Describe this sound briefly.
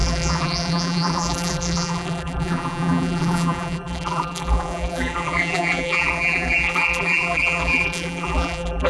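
Wild birds chirping.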